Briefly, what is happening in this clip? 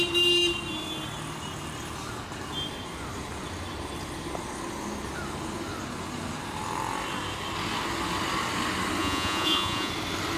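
Road traffic on a busy city street: a steady rumble of passing vehicles with frequent short horn honks.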